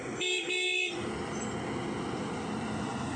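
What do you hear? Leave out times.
Heavy vehicles' horns sounding at a hairpin bend over engine noise.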